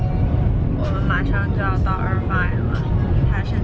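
Steady low rumble of a moving car heard inside its cabin, with a voice talking over it from about a second in.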